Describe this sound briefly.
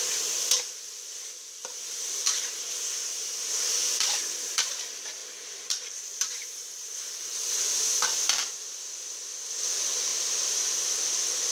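Chopped meat and garlic sizzling in a steel wok, with a metal spatula scraping and clicking against the pan as it is stirred.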